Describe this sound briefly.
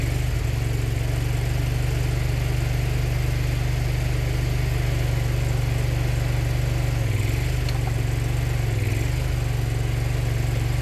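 The Kohler 27 hp Command Pro V-twin engine of a Boxer 427 tracked mini skid loader running steadily. Its low note dips briefly several times as the rotating grapple's hydraulics are worked.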